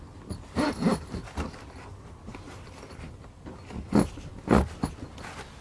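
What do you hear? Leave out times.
Irregular rustles, scuffs and knocks of a person moving about on a packed-snow floor inside a fabric ice shelter.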